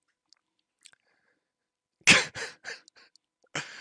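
A man coughs, one hard cough about two seconds in followed by a few quicker, weaker ones, then a rasping breath near the end. Faint mouth clicks come before the coughing.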